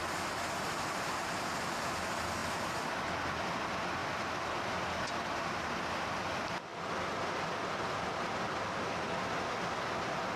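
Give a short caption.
Steady rushing noise of airflow and engines heard from inside an aerial-refueling tanker's boom-operator pod while the boom is connected to an F-22 Raptor.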